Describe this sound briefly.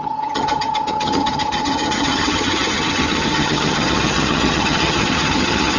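Wood lathe running at speed with a steady motor whine while a large bowl blank spins.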